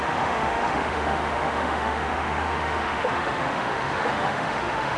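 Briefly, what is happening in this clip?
Steady traffic noise from a busy multi-lane expressway heard from a high balcony: an even wash of tyre and engine sound.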